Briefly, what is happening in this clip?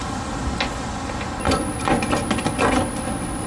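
Scattered light clicks and taps of a screwdriver and the plastic front bumper cover being handled.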